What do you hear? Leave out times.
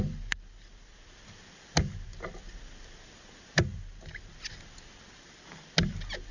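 A restored vintage Evansville axe chopping into a small tree trunk.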